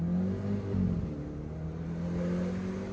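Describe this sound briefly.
Tuned Peugeot 308 THP's 1.6-litre turbocharged four-cylinder engine on a full-throttle 0–100 km/h run from a standstill. It holds steady revs.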